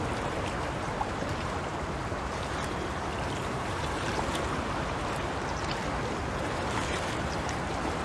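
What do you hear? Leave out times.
Small waves of the Caspian Sea washing against a concrete pier wall.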